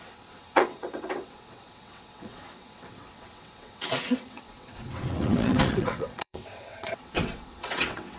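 Knocks and rattles of a mirrored sliding wardrobe door being handled. A sharp knock comes about half a second in, and a louder stretch of low rumbling near the middle cuts off suddenly.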